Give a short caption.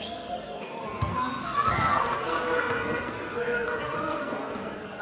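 Volleyball being played in a large indoor hall.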